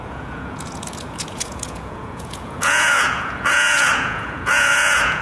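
Hooded crow cawing: four harsh caws about a second apart, starting about two and a half seconds in.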